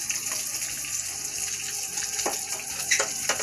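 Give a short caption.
Battered shrimp deep-frying in hot oil: a steady, loud sizzle.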